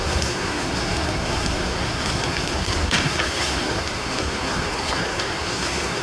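Burning building crackling and popping, with one loud sharp crack about three seconds in.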